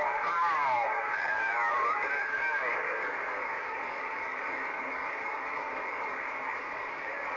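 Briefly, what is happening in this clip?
Galaxy CB radio receiver hissing with band static, narrow-band and steady.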